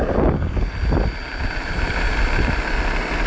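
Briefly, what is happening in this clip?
Wind buffeting the microphone in gusts, over the thin, steady high whine of an E-flite F4U-4 Corsair RC model's electric motor turning its propeller as it taxis on grass.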